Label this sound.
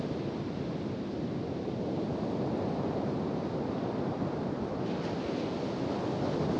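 ocean waves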